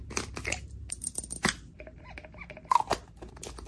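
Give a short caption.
Close-up handling sounds of small cosmetic travel bottles and jars: irregular clicks and taps of plastic caps, a pump top and containers, with short crinkly rustles.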